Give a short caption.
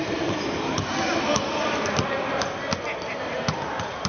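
Several basketballs bouncing on a hardwood court, a scatter of irregular sharp thuds, over background voices in a large hall.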